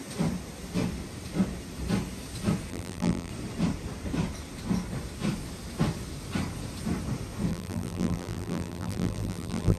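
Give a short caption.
Steam locomotive working, its exhaust beats coming in an even rhythm over a constant hiss of steam.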